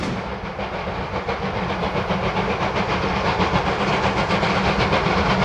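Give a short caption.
Coaches rolling past close by, their wheels clicking rhythmically over the rail joints.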